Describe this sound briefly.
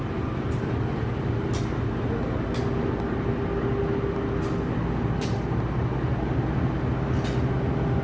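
CC 201 diesel-electric locomotive (GE U18C) idling at a standstill: a steady engine drone.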